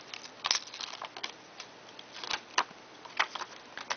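Clear plastic stamp sheet and its plastic packet being handled: scattered light crinkles and clicks, with a few sharper clicks as the stamp is peeled off and pressed onto an acrylic block.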